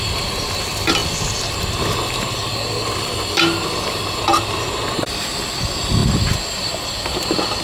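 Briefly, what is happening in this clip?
A metal ladle stirring curry in a stainless steel pot, clinking sharply against the pot's sides at irregular intervals over a steady sizzle of the simmering coconut-milk curry.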